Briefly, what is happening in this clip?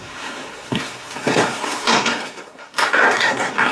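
Someone rummaging through a wooden wardrobe: irregular knocks, bumps and clatter with rustling as things are pushed about and the wardrobe is handled.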